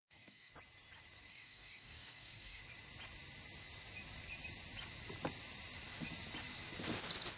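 Steady high-pitched insect chorus, fading in and growing louder, with a few faint clicks and a quick run of bird chirps near the end.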